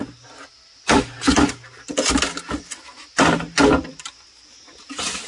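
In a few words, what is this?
wood chopping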